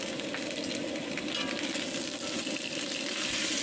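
Bacon sizzling and crackling in a cast iron skillet, a steady frying sound with many small pops.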